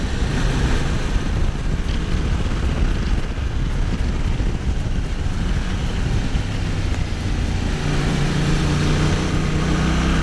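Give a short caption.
Wind rushing over the microphone on a Yamaha Tracer 7 under way, with the bike's 689 cc parallel-twin engine running underneath.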